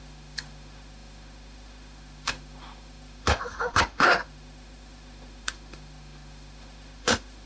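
Sharp clicks and taps from the small plastic parts of a disassembled phone being handled and set down on a workbench, several single taps and then a quick cluster near the end, over a faint steady hum.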